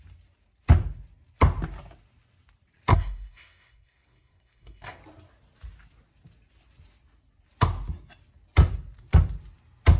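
Knife chopping boiled chicken on a cutting board: about eight heavy, irregularly spaced chops, several coming in quick succession near the end.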